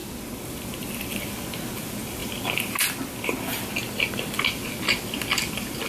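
A person chewing a soft Hawaiian sweet roll stuffed with barbecued rib meat, close to the microphone: quiet, scattered wet mouth clicks and smacks, the sharpest one about two and a half seconds in.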